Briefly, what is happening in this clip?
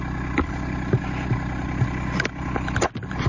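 RK25 compact tractor's diesel engine idling steadily.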